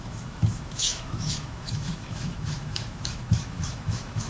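Stylus tapping and scratching on a tablet while writing by hand: a faint run of short, light ticks, about three or four a second, with soft knocks under them.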